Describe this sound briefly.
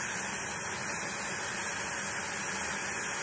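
A-10C Thunderbolt II's TF34 turbofan engines running during hot-pit refuelling.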